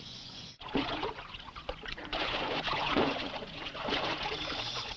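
Water splashing and churning as a hooked bass thrashes at the surface, with a short dropout about half a second in.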